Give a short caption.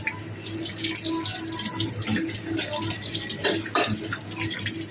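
Tap water running into a stainless steel sink and splashing as a small sauce-dispenser part is rinsed under it, with a few knocks of the part against the sink.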